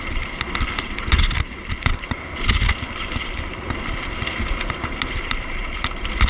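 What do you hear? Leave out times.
Downhill mountain bike ridden fast over a leaf-strewn forest trail: a steady rush of wind and tyre noise with frequent sharp knocks and rattles from the bike over bumps.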